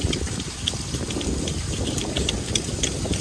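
Wind buffeting the microphone outdoors: an uneven low rumble, with faint scattered ticks.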